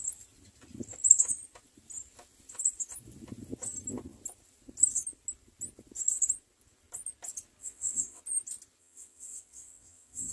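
House sparrow nestlings giving thin, very high begging squeaks in many short bursts throughout. A soft low rustle comes at the start and again about three seconds in.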